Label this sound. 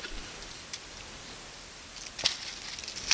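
handling noise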